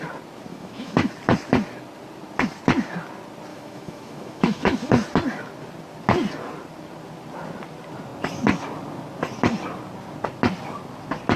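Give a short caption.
Boxing gloves punching the trunk of a spruce tree: sharp thuds, singly and in quick combinations of two to four, with irregular pauses between them.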